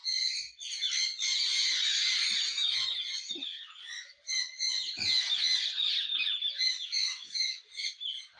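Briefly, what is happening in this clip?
Many caged birds in a breeding aviary chattering, chirping and squawking without a break.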